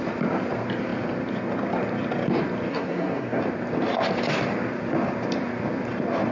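Golden retriever chewing and tearing thin cereal-box cardboard: irregular crackles and crunches, the loudest about two seconds in and a quick cluster near the middle.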